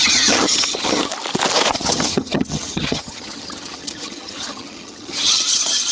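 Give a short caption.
Fly reel drag buzzing as a hooked false albacore pulls line off the reel, in two runs.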